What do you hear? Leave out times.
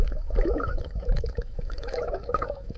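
Muffled rush and slosh of water around a chest-mounted camera underwater during snorkeling, over a steady low rumble, with scattered small clicks.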